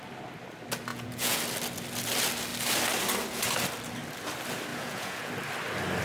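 Crinkling, crackling handling noise in bursts for about three or four seconds, starting about half a second in, over a steady low hum.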